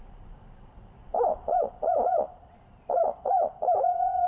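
A barred owl's 'who-cooks-for-you, who-cooks-for-you-all' hoot, loud and close. It comes as a run of four short rising-and-falling hoots, then three more, then a long drawn-out final note near the end.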